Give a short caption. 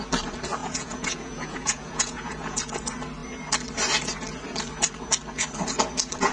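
Close-up mouth sounds of someone eating braised pig's trotter: wet chewing and lip smacking, with many short, irregular smacks and clicks and audible breathing.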